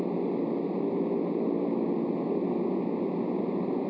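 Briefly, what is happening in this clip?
Steady low rushing background noise picked up on an open golf course, even throughout with no distinct events.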